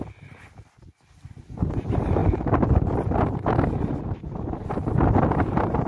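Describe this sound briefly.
Wind buffeting a phone's microphone outdoors in falling snow.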